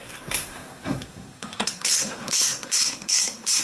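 Screwdriver turning the retaining screw of a euro lock cylinder in a UPVC door's edge. It gives a few faint clicks at first, then from about halfway in a regular run of short, high, rasping ratchet-like clicks about three times a second as the screw is driven home.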